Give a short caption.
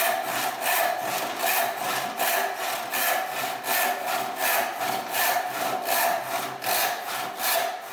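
Hand rip saw, a Disston D8 with 5.5 points per inch, cutting down the grain of a board in even back-and-forth strokes.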